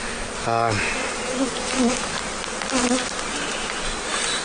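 Carniolan honeybees buzzing from an open hive, with a few sharp knocks of the steel hive tool and wooden frames about two and a half to three seconds in.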